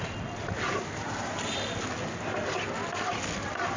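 Large knife slicing through a peeled watermelon and knocking on the cutting board, about half a dozen sharp, irregular knocks, the loudest near the end, over steady street background noise.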